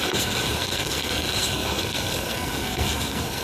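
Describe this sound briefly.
Gym chalk being crushed and squeezed by hand, the compressed reforms and loose powder giving soft crunching and rustling.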